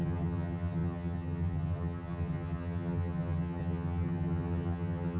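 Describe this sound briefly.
Road and tyre noise heard inside the cabin of a Tesla electric car driving at speed: a steady low rumble.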